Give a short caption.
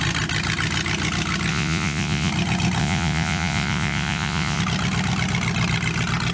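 The Cheviac's engine cold-starting after months parked: a click.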